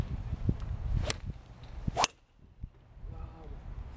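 Iron club striking a golf ball off a driving-range mat: a sharp crack about two seconds in, the loudest sound, just after a brief swish. A second sharp strike comes about a second earlier.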